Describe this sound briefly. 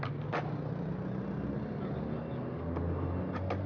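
Skateboards on concrete.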